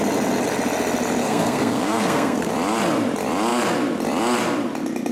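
Turnigy TP31-T 31cc twin-cylinder two-stroke gasoline engine running on a test stand during its first run, revved up and down about four times, a little under a second apart, between steady running.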